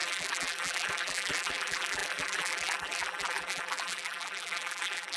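Audience applauding: a dense patter of many hands clapping. A few nearby claps stand out at about five a second, and the applause eases off slightly toward the end.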